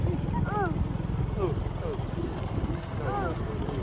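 Motor scooter engine running steadily while the scooter is ridden, a low rumble throughout. Many short rising-and-falling calls or voices sound over it.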